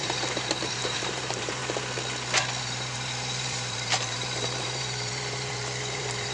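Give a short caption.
A John Deere 35 compact excavator's diesel engine running steadily as the machine tracks and swings, with scattered clanks and knocks of steel and rock.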